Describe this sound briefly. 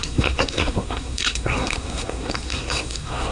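Close-miked chewing of crisp napa cabbage kimchi.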